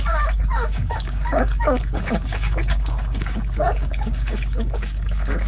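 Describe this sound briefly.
Young puppies making short, high whimpers and squeaks while lapping and slurping milk from a bowl, with wet little clicks throughout.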